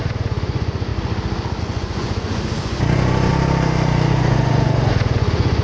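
Motorbike engine running steadily while riding, with wind noise on the microphone. It gets louder about three seconds in.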